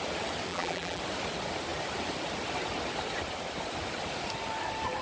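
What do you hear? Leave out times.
Waterfall water rushing and splashing over rocks: a steady, dense wash of water noise.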